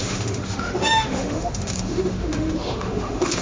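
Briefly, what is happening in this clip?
Domestic pigeons cooing in a loft, a steady run of overlapping low, wavering coos.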